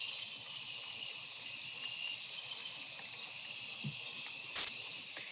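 Steady high-pitched chorus of night insects, with a couple of faint clicks near the end.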